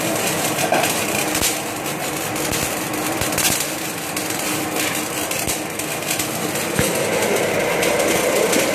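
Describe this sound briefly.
MIG (GMAW) welding arc on a 6-inch schedule 40 black iron pipe, a steady crackle with scattered sharp pops.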